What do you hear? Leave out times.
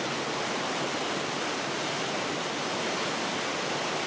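Small water cascade spilling down the side of a stone planter, a steady, even rush of falling and splashing water.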